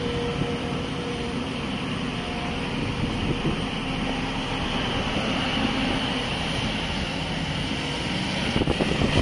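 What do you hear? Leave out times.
Hyundai HX360L crawler excavator's diesel engine running as the machine digs and swings loads of soil.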